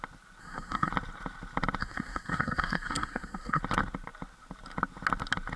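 Mountain bike rattling and clattering over a rough, snowy, rocky trail, heard from a camera riding with the bike, with irregular knocks from the frame and wheels. A brief lull comes about half a second in, and the sharpest knocks come about three and a half and five seconds in.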